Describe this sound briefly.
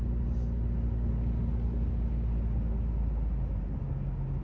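Car engine droning with the defroster fan blowing and tyres on a wet road, heard from inside the cabin.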